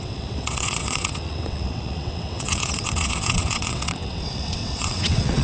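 Small ice-fishing reel cranked in three short spurts, a faint rapid ticking whirr, as a hooked fish is reeled up through the ice hole.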